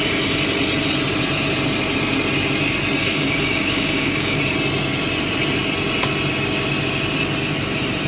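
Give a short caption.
Laser cutter's fume extractor fan running steadily: a constant whirring rush of air over a low hum.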